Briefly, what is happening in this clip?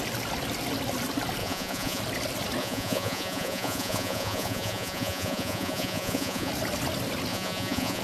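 Mountain valley stream flowing steadily, with a clear, bubbling babble like marbles rolling.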